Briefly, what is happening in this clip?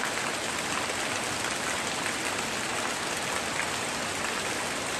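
Heavy rain falling steadily, an even hiss with scattered sharper drop hits.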